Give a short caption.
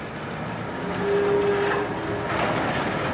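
Vintage tram running on street rails, a steady rumble with its wheels knocking over rail joints several times.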